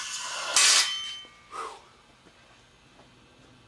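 A small gold button, just melted, tipped from a crucible into a stainless steel bowl: a knock at the start, then about a second in a metallic clatter with a short ringing from the bowl, after which it falls quiet.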